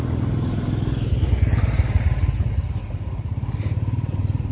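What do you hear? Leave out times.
A motorbike going by on the street.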